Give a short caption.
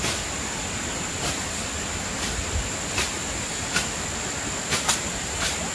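Twigs and brush snapping in a scatter of sharp cracks as people push through dense undergrowth, over a steady hiss with a high-pitched whine.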